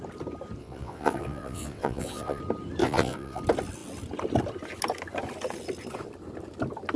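Choppy water slapping and lapping against the hull of a small wooden outrigger fishing boat, with many irregular knocks and splashes.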